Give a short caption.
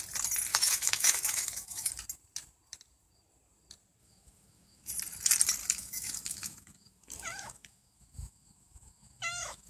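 Cat meowing several times in short, pitch-bending calls, between bursts of hiss-like noise.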